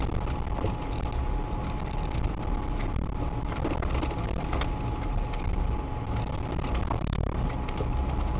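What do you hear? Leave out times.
Off-road 4x4's engine running and its cabin noise while driving over a rutted dirt track, heard from inside the vehicle, with scattered knocks and rattles from the bumps.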